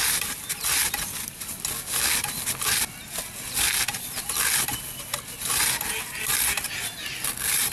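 Manual lever chaff cutter, its curved steel blade chopping through bundles of dry straw. Rhythmic crunching, slicing cuts, about one a second.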